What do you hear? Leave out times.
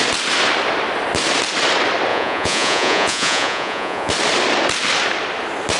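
Small consumer fireworks cake firing its shots one after another.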